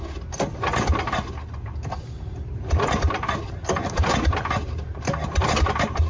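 Small lawn mower engine being pull-started by its recoil cord: several hard pulls, each a short burst of rasping and cranking, without the engine catching.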